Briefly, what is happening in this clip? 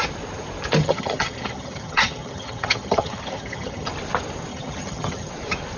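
A wooden pole ramming soil into a post hole around a bamboo post.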